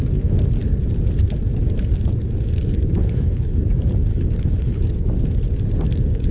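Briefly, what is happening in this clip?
Steady low rumble of wind buffeting the microphone of a camera on a moving bicycle, with a faint crackle of tyres rolling over a gravel towpath.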